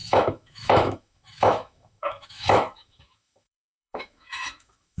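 Chef's knife slicing a peeled potato into rounds on a plastic cutting board: about five cuts in the first three seconds, each a sharp knock of the blade on the board. A few fainter knocks follow near the end.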